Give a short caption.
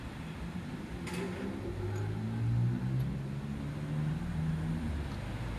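A motor vehicle engine running over steady background traffic noise.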